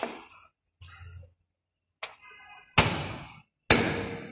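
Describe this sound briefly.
Heavy butcher's cleaver chopping goat leg meat and bone on a wooden chopping block: a dozen or more sharp blows in quick succession.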